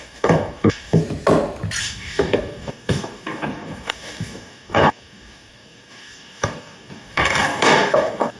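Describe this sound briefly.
Glue-up of a small wooden box with bar clamps: a single sharp knock.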